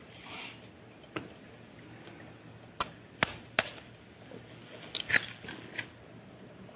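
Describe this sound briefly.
Small picture frames being handled and set on a wall board: sharp clicks and knocks at irregular intervals, some in quick runs of two or three.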